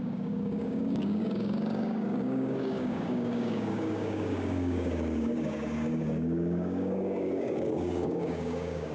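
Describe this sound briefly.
Sports car engines running and revving in street traffic.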